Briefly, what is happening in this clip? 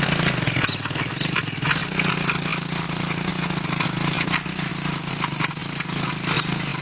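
Motorcycle engine driving a homemade rotary tiller, running steadily under load as the tines work the soil. Its pitch dips and recovers a couple of times.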